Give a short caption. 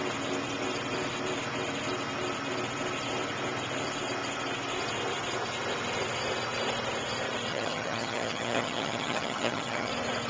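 BMW Z3 Roadster's 2.5-litre inline-six idling steadily, heard close up under the open hood. A steady extra engine noise that the owner cannot identify, loudest near the alternator, runs along with the idle.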